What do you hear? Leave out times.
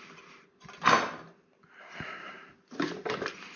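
Chef's knife chopping a carrot on a wooden cutting board.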